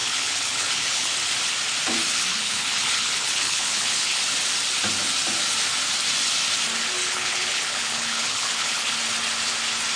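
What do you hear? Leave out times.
Beef liver with onion and bell peppers sizzling steadily in a frying pan, with a few short knocks of a wooden spatula against the pan as it is stirred.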